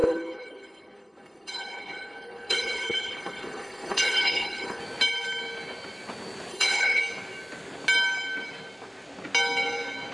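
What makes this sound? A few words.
steam locomotive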